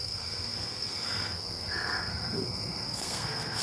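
Crickets trilling in a steady, high-pitched chorus.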